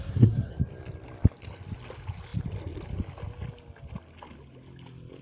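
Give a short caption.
Water sloshing and splashing as people wade through a shallow muddy fishpond hauling a seine net.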